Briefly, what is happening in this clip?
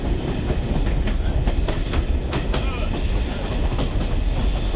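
Passenger coach of a diesel-hauled train running, heard from an open window: a steady rumble with wheels clicking over the rail joints.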